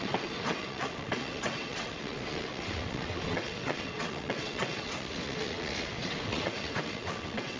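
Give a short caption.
Thameslink Class 700 (Siemens Desiro City) electric multiple unit rolling along the platform close by, a steady rumble with its wheels clicking over rail joints and points.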